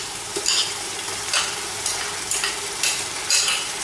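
Sliced onions frying in oil in an aluminium pot, a steady sizzle, while ginger-garlic paste is added. A spoon scrapes the paste out of a bowl in a string of short strokes.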